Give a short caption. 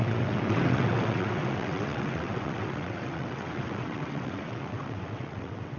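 Small sea waves washing and breaking against shoreline rocks, with wind on the microphone.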